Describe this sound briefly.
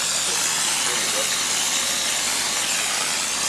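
Steady hiss of compressed air from a RimSpray GFRC Mini spray gun spraying glass-fibre reinforced concrete.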